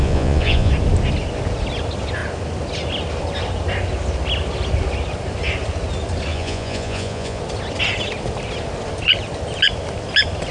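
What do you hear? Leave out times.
Wild birds calling in the bush: scattered short, high chirps and whistles.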